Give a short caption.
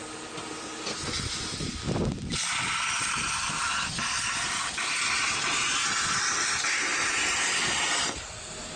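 Plasma cutter ripping down a steel plate, cutting in several long runs with short stops between them.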